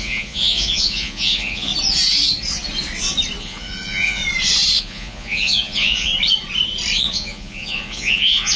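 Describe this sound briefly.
Small birds chirping and twittering continuously, with many short calls overlapping.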